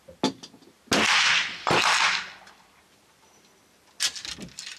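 Two gunshots about a second apart, each ringing out for roughly a second, followed about four seconds in by a quick run of fainter sharp cracks.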